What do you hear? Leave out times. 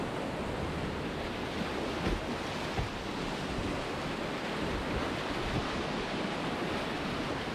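Whitewater rapids rushing and churning around a kayak, picked up close to the water by a boat-level camera, a steady dense roar of moving water. Irregular low thumps of wind buffeting on the microphone run through it.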